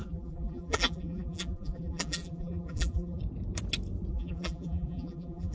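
Mouth sounds of eating: chewing, lip smacks and finger-licking, heard as about a dozen short, sharp clicks scattered through, over a low steady hum.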